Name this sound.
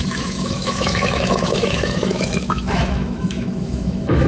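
pouring water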